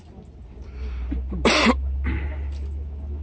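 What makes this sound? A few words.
cough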